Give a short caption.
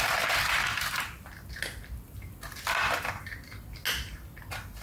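A cat eating, crunching and chewing its food in irregular bursts of faint crackling crunches and clicks.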